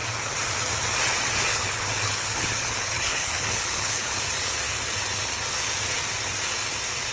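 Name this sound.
frying food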